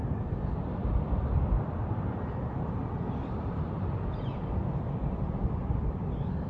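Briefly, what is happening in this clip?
Outdoor morning ambience: a steady low background rumble.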